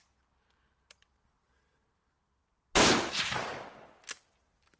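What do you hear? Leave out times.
Light clicks of the scoped rifle being handled.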